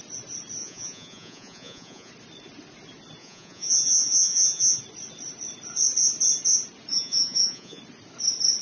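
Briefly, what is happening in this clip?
Crickets chirping.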